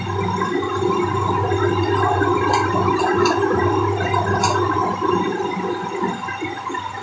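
Battery-powered light-up toy bus running in the hand: a steady buzzing whir from its small motor and gears. A few light clicks, and one sharper knock near the end.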